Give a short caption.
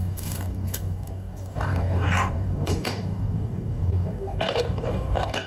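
Spiced water simmering in an aluminium pressure cooker, with scattered clicks and splashes as rice is tipped in by hand.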